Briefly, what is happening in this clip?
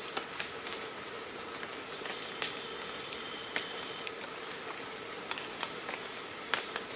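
Steady, high-pitched drone of Amazon rainforest insects.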